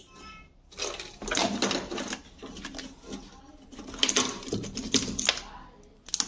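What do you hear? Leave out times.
Hands handling wiring connectors and a sheet-metal bracket inside a front-load washing machine: a run of sharp plastic clicks and three louder bursts of rattling and scraping.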